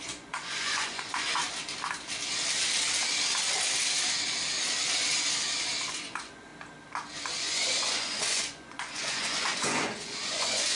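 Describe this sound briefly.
Battery-powered toy RC mini truck driving on a laminate wood floor.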